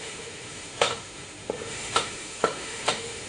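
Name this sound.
stir-frying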